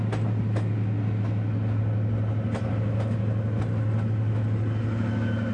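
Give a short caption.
Class 55 Deltic diesel locomotive passing at the rear of a train, its twin Napier Deltic engines giving a loud, steady low drone.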